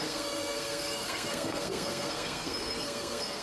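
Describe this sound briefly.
An electric motor running steadily with a thin whine, like a household appliance. A few brief crinkles of a woven plastic shopping bag sound as cats move about inside it.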